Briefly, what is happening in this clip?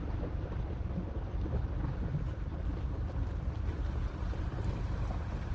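Steady wind rumbling on the microphone aboard a small fishing boat at sea, with waves washing against the hull.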